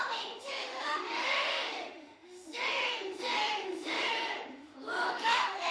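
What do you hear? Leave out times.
A group of young children shouting out together in a run of short phrases.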